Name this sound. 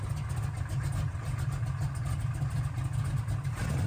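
car engine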